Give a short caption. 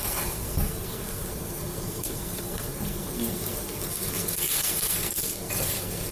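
Banana leaves being folded and handled into a fish parcel.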